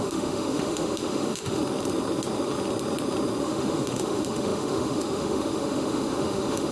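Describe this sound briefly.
Gas blow torch flame hissing steadily against an egg.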